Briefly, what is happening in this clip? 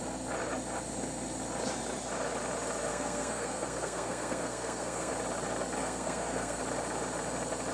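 Glassblowing bench torch flame hissing steadily while a glass pipe is turned and heated in it to seal a joint.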